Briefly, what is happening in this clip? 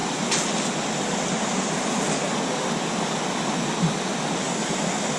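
Steady rush of a small waterfall pouring into a plunge pool on a mountain stream.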